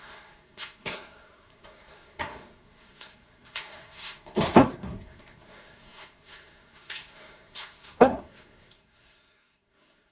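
Handling clatter and wooden knocks as a one-man crosscut saw is set aside and a freshly sawn round of dried mulberry is picked up and set down on a workbench, with the two loudest knocks about four and a half and seven and a half seconds in.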